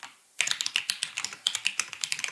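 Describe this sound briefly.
Custom mechanical keyboard being typed on fast, about 100 words a minute.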